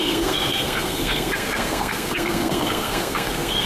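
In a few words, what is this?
bird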